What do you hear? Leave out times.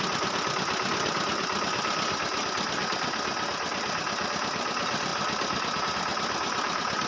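Small single-cylinder stationary diesel engine of a sugarcane-juice cart, the engine that powers the cane crusher, running steadily with a rapid, even chugging beat.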